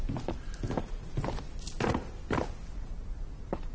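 Footsteps of leather dress shoes walking down hard steps, a faint knock about every half second, with a last step near the end.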